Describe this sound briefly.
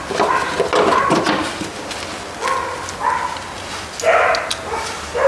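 Plastic timing-belt cover being fitted over the engine, with light clicks and knocks of plastic and tools throughout.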